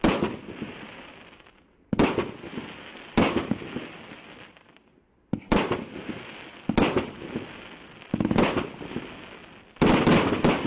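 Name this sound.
firework cake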